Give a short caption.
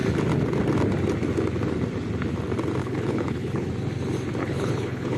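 Steady low rumble of a motor vehicle on the move, with wind buffeting the microphone.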